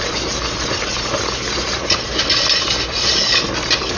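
Wire whisk stirring béchamel sauce (hot milk thickened with a roux) in a pot, the wires clicking and scraping irregularly against the pot, more often in the second half.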